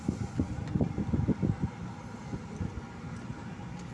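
Low rumble inside a slowly moving car, with a run of irregular low thumps in the first two seconds that then settle into a steadier, quieter rumble.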